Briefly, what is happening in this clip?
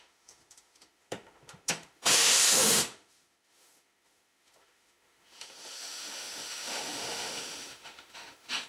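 Power drill running in several bursts against the wall.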